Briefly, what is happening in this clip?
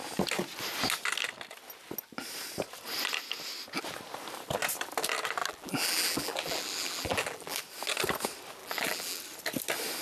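Hiking boots crunching and scuffing down a steep, rough forest trail: an irregular run of steps and scrapes on rock and forest litter, some sharper crunches standing out.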